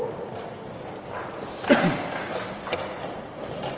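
Wooden chess pieces knocking on the board and a chess clock being pressed during a blitz game: two sharp clicks, the louder about halfway through and the next about a second later, over the steady background noise of the hall.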